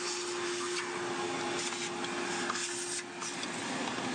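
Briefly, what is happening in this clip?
Shop vacuum running steadily, its corrugated hose sucking air and debris around the top of the engine. A constant whine sits over the rushing air, and the rush shifts as the nozzle moves.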